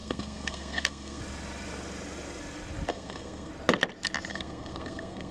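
A steady low hum with a few sharp clicks and knocks over it, the loudest of them about three and a half seconds in.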